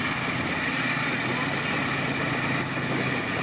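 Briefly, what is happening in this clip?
Armoured vehicle engine running steadily while laying a thick smoke screen.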